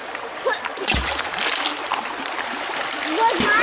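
Shallow creek running over stones, a steady rush of water, with a single splash about half a second in as something is dropped into the water.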